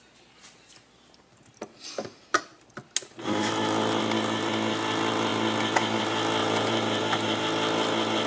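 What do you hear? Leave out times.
Electric can opener: a few clicks as the can is set against the cutter and the lever pressed.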